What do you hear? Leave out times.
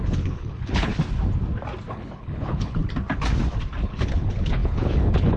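Wind rumbling on the microphone, with a run of sharp slaps and knocks as freshly caught mackerel are grabbed and dropped onto a fiberglass boat deck.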